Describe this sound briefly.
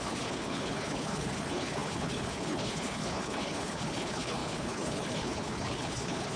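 Steady rain falling during a storm, with faint scattered drop ticks.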